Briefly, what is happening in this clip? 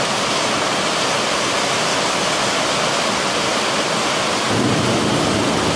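Steady, even hiss that starts abruptly.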